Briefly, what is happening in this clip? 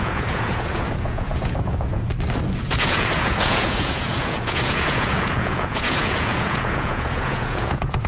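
Battle gunfire: rapid, irregular rifle and machine-gun shots mixed with artillery booms.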